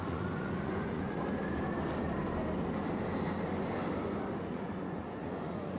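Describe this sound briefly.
A recorded sound piece playing over speakers.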